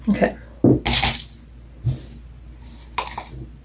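Crushed glass rattling and sliding against a plastic cup in two short gritty bursts as it is tipped from one cup into another, with a sharp knock just before the first burst.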